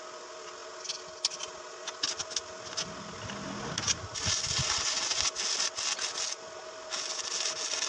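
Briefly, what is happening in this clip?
Stick (arc) welding.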